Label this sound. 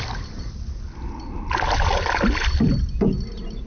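fish splashing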